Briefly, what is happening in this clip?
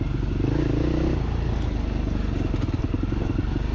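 Beta dirt bike engine running under varying throttle while being ridden.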